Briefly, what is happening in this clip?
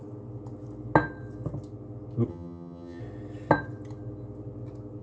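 Hard plastic kitchen containers knocking together: three sharp clinks, each with a brief ring, and a few lighter knocks between them, over a steady low hum.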